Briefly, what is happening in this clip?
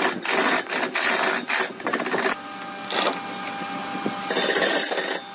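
Turning tool cutting into wood spinning on a lathe: a rough, noisy cut broken into many short strokes.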